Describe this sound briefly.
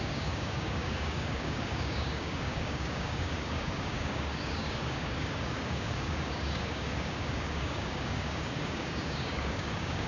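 Steady rush of a small river's water running over rocks, an even hiss.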